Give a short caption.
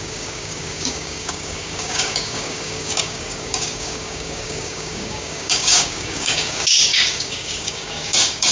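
A spoon stirring chicken into rice in a biryani pot: soft scraping and tapping.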